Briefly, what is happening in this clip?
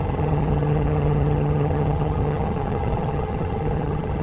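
Keio city route bus's engine and drivetrain running as the bus drives, a steady hum with a whine that rises and falls gently with speed.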